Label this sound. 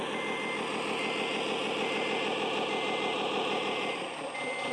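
RC truck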